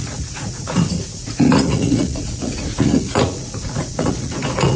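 A few faint, scattered clicks and knocks of hand tools, a pair of pliers among them, being handled and set down.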